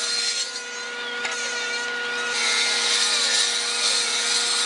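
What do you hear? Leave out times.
Combination woodworking machine with its table saw running steadily while wooden boards are ripped through the blade, cutting noise coming and going in several passes with short breaks.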